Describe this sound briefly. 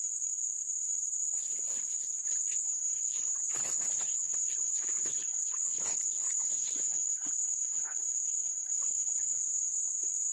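A steady, high-pitched chorus of insects drones without a break.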